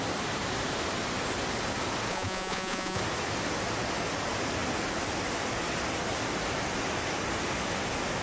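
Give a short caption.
Water falling in thin streams down a rock wall into an aquarium pool: a steady, even hiss that does not change.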